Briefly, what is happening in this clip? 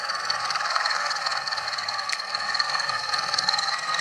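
Zimo sound decoder in a model Class 20 locomotive playing recorded Class 20 diesel engine sound through its small speaker as the loco hauls a train.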